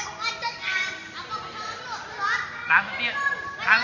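Children's voices: high-pitched calls and chatter of children at play, with several short louder calls.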